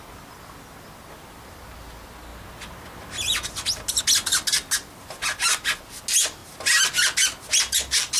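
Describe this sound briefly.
A short spray hiss.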